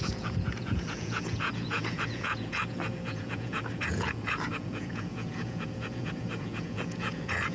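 Rottweiler panting rapidly, about four quick breaths a second, over a steady low hum.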